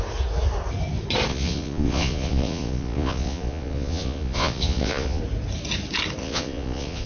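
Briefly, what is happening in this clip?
Small garden trowel scraping and scooping dry, crumbly soil in a string of separate short crunching strokes.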